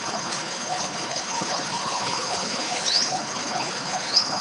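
Steady high-pitched insect drone, with two short, high rising chirps, one about three seconds in and one near the end.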